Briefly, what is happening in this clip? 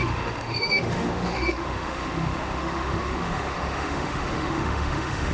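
A vehicle travelling along a road, with steady engine and road noise.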